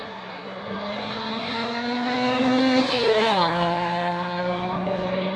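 A pack of rallycross cars racing past at full throttle, several engines sounding at once. They grow louder to a peak about two and a half seconds in, drop sharply in pitch as they pass, then fade as they pull away.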